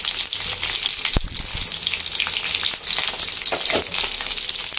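Chopped onions sizzling steadily in hot refined oil in a pan. A sharp knock about one and a half seconds in, and a few weaker strokes near four seconds.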